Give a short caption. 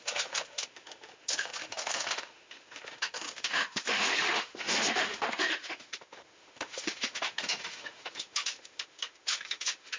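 Irregular clicks, knocks and scraping of hand work in a workshop, coming in dense runs with short lulls.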